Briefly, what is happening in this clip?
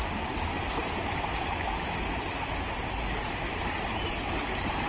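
River water flowing steadily: a faint, even rush.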